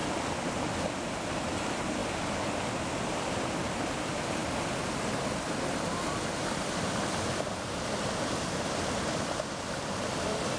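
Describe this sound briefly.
Mountain river rushing and splashing over boulders: a steady water roar.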